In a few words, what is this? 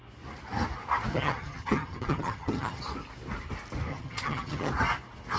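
dog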